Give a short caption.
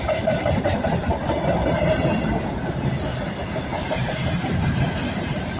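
A freight container train rolling past: steady wheel-on-rail rumble and clatter that swells and eases as the wagons go by, with a faint high metallic whine from the wheels.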